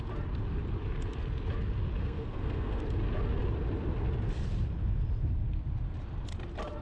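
Wind rumbling on a GoPro's microphone as a mountain bike is ridden, with tyre and trail noise and a few short clicks and rattles from the bike.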